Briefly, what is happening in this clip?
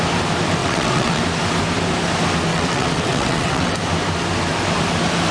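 Industrial machinery running steadily: a constant low hum under an even rushing noise that does not change.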